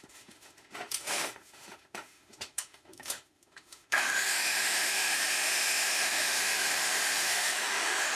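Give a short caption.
Clicks and rattles as an aluminum beach-chair frame is handled.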